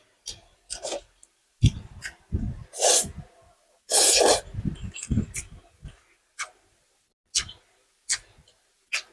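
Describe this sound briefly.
Close-up eating sounds from a bowl of very spicy noodles: lip smacks, chewing and sips of broth from a spoon.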